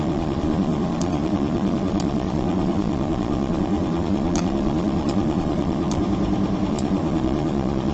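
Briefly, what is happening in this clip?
Steady low mechanical hum, unchanging throughout, with a few faint clicks scattered through it.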